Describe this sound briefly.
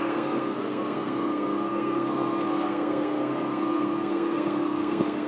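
Steady mechanical hum with a constant low tone and a fainter, higher constant tone.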